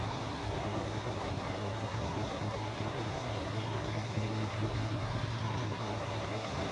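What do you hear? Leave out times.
Scania P410 concrete mixer truck's 13-litre inline-six diesel idling steadily.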